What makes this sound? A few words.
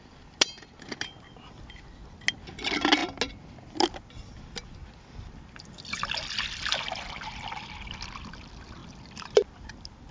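pouring liquid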